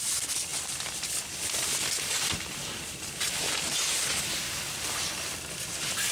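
Rustling and handling of a nylon tent stuff sack and the pack's fabric as gear is stowed and the main compartment is opened, with one sharp click about two and a half seconds in.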